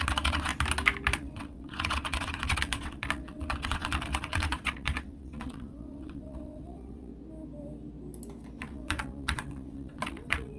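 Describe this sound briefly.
Typing on a computer keyboard.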